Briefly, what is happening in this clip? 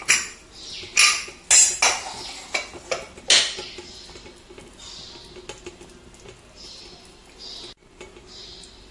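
Metal clinking and scraping against an aluminium pressure-cooker pot, as from a spoon or lid being handled in the curry pot.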